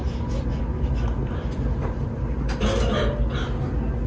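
Steady low room hum, with a brief soft breathy rustle about three seconds in from a baby stirring on a bed.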